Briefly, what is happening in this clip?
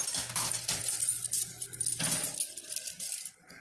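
Quarters clinking and clattering in a coin pusher machine as coins are played onto the coin bed and shoved along.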